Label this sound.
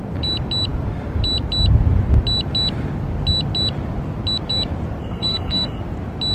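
drone controller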